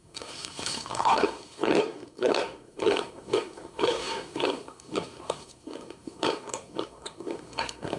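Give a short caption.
Close-miked biting and chewing of hard, dry edible chalk.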